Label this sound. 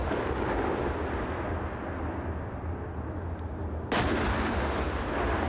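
artillery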